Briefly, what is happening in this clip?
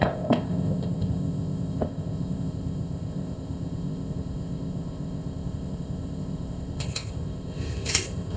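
A knife and chisel working a notch in pine: a handful of scattered clicks and taps of steel on wood.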